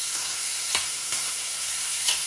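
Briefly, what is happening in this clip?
Food sizzling loudly in a hot pan while being stir-fried, with a few sharp clicks.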